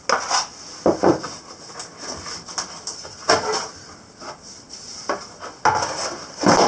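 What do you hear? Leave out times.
Unpacking flat-pack pine furniture: a plastic bag of metal fittings crinkling and rustling, with irregular knocks and clatter as solid pine boards are lifted out of the cardboard box and set down.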